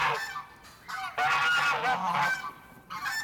Via 1° Maggio, Bernate VA, Italia - La comunita di oche